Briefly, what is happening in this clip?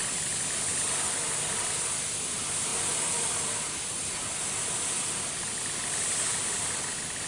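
Badger Renegade Velocity airbrush hissing steadily as compressed air sprays black paint, the hiss swelling and easing a few times.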